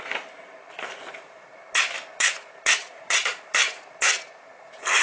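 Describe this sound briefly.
A freshly sharpened kitchen knife slicing through a sheet of catalogue paper in a paper-cutting sharpness test.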